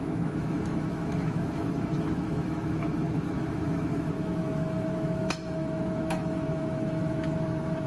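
Steady mechanical kitchen hum with a constant whine, over a honey-citrus glaze bubbling in a skillet on a gas burner. Metal tongs click sharply against the pan a couple of times, a little past halfway, as chicken pieces are lifted out.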